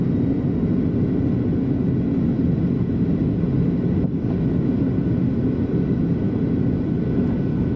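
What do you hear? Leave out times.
Steady cabin noise of a Boeing jetliner in flight, heard inside the passenger cabin: the turbofan engines and rushing air make an even low rumble, with faint steady whining tones above it.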